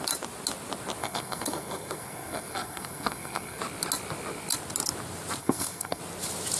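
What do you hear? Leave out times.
A dozen or so sharp clicks and snaps, scattered and irregular, over a faint steady background.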